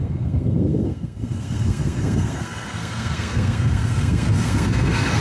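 Road traffic passing: a truck's low engine rumble fades away by about one and a half seconds in, then a motor scooter comes past, its engine and tyre noise swelling over the last couple of seconds.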